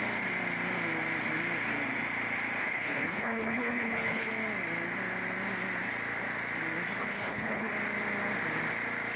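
Small gasoline engine of a portable concrete mixer running steadily while the drum turns the mix.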